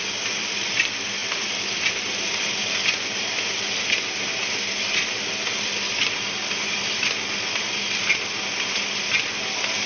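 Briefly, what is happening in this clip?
Ryobi 3302H two-colour sheet-fed offset printing press running at full speed, about 10,000 sheets an hour: a steady mechanical running noise with evenly repeated sharp clacks as the sheets are fed and delivered.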